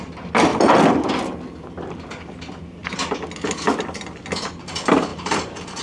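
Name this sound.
chains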